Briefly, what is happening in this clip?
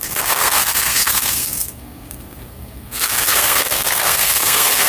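Tissue paper crinkling and rustling as a wrapped bundle is unfolded by hand.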